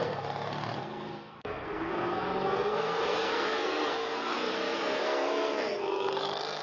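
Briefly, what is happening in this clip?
A series of performance cars, including a Volkswagen Golf, a Mercedes E-Class saloon and a Mitsubishi Lancer Evolution, each accelerating hard past in turn. Their engine notes rise, drop back at each gear change and rise again.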